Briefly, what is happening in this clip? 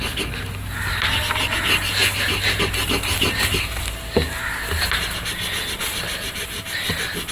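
Wax crayon rubbing on paper in quick back-and-forth colouring strokes, faint, with a few sharp ticks.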